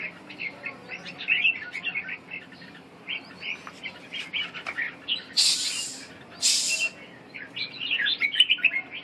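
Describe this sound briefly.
Caged red-whiskered bulbuls singing, a steady stream of short, quick, gliding chirps and warbled phrases from several birds at once.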